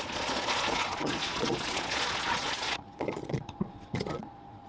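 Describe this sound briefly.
A zip-top plastic bag of chicken being squeezed and kneaded by hand to work in the marinade.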